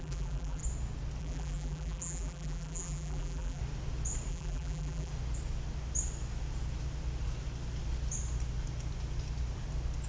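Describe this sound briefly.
Small songbirds giving short, very high, thin chirps, about a dozen at irregular intervals, over a steady low hum.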